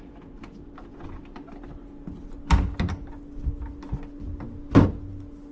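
Metal clamp latches on a sandblast cabinet's door being unclipped: a string of small clicks and rattles with two sharp clacks, about three seconds in and near the end. A steady hum sits underneath.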